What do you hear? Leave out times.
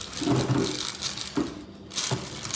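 Clear plastic bag of cake mix crinkling and rustling in the hands as it is worked open, a busy run of small crackles.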